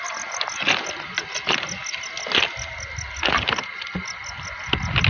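Footsteps crunching on the gravel ballast of a railway track, about one step a second. Underneath, an insect chirps in a quick, even high pulse that fades about half a second in, and a brief low rumble comes near the end.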